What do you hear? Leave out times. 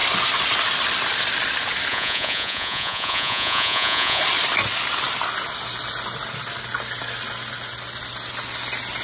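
Battered sheepshead fillets frying in a pan of hot oil: a steady, loud sizzle.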